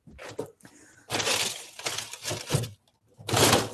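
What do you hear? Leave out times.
Two bursts of knocking and scraping noise from objects being handled and moved.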